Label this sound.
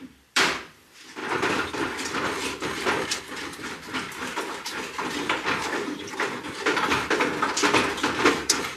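bucket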